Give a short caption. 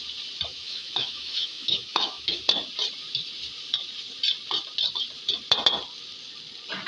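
Metal spatula scraping and clacking against a metal wok as fried rice is stir-fried, over a steady sizzle of hot oil.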